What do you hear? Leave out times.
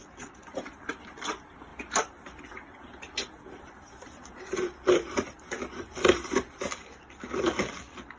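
Pony licking and biting at a block of ice with frozen carrots and apples in a rubber feed bowl: irregular short crunches and knocks, coming in clusters as the block is nudged around the bowl.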